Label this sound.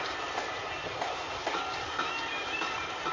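train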